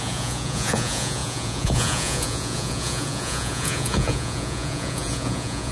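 A steady low hum with three brief sharp knocks, about one and a half, two and a half and nearly four and a half seconds in: a cooking utensil knocking against the pan of pancit.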